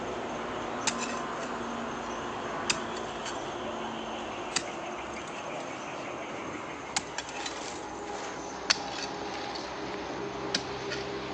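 Long-handled hoe chopping into soil, a sharp strike about every two seconds over steady background noise.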